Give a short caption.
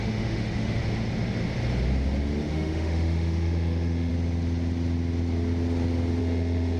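Cessna 172 engine and propeller heard from inside the cabin, running with a steady drone.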